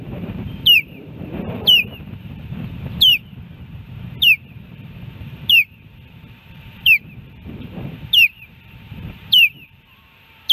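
Osprey alert calls: a series of about ten sharp, downward-slurred whistles, roughly one a second, the alarm an osprey gives at the nest when it senses a threat.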